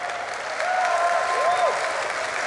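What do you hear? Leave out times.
Studio audience applauding.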